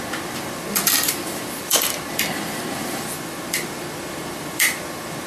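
Sharp metallic clicks of a pick and tension wrench working in a brass Medeco lock cylinder: a quick cluster about half a second in, the loudest about one and a half seconds in, and single clicks spaced out after it, the last about four and a half seconds in.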